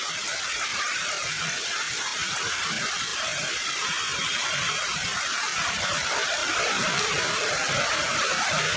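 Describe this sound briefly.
Heavy rain falling steadily, an even hiss that builds a little over the stretch, with a few sharp single ticks of drops here and there.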